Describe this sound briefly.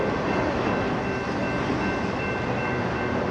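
Union Pacific freight train rolling past: a steady rumble of wheels on rail, with a few thin, steady high tones over it.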